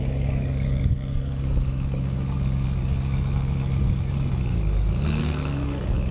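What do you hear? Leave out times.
Sports car engines idling in a slow-moving queue.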